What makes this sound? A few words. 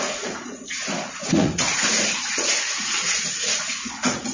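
boiling pot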